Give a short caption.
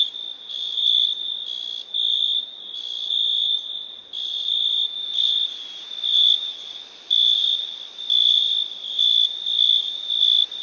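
Night insects calling.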